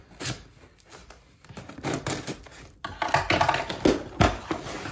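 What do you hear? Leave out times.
Scissors slitting packing tape along the seams of a cardboard shipping box, with the cardboard scraping and rustling under the hands.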